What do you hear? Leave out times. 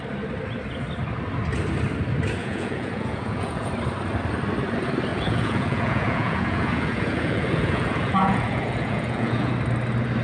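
Road traffic passing a cyclist.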